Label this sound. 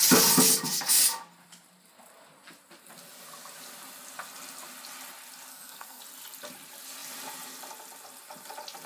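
water tap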